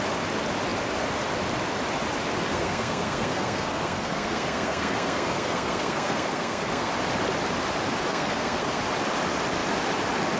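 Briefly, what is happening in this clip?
River rapids rushing over rocks.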